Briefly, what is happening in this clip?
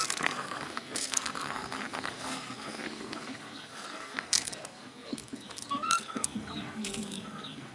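Crushed gravel clattering and crunching as stones are handled and shifted by hand, in irregular bursts of small sharp clicks with short pauses between.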